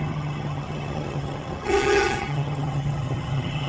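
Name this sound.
vehicle horn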